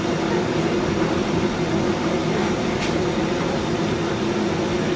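Chicken deep-frying in a wok of bubbling oil over a gas burner: a steady sizzling hiss with a low hum underneath.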